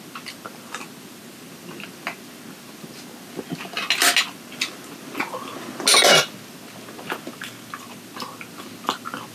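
Eating crushed pineapple from a tin can: faint scattered clicks of a plastic spoon against the metal can and chewing, with two much louder short scraping noises about three and a half and five and a half seconds in.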